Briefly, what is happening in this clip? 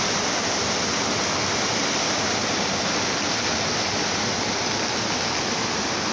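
Fast, muddy floodwater of a river in spate rushing and churning, a steady unbroken rush of water.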